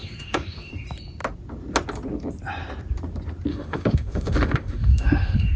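Plastic push-pin rivet in a pickup's hood edge being pried loose with a trim-removal tool: scattered small clicks and scrapes of tool and plastic against the hood.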